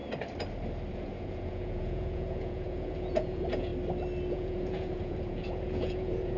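An engine idling steadily, a low rumble with a steady hum over it. A few light knocks sound over it, the sharpest about three and a half seconds in.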